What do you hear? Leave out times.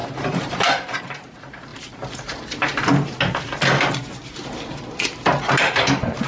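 Cables and plastic connectors being pulled out of an emptied steel PC chassis by gloved hands, dragging and knocking against the sheet metal in irregular scrapes and rustles.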